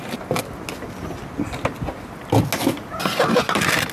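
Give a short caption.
Metal serving fork and spoon clinking and scraping against an aluminium pot and a metal serving tray as pieces of cooked lamb neck are lifted out. Scattered sharp clinks.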